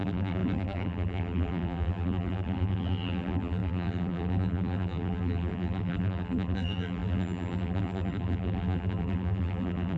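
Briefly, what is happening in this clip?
Steady engine rumble and road noise of a Volvo coach heard from inside the cabin while it drives at highway speed.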